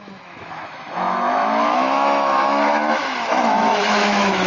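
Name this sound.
rally car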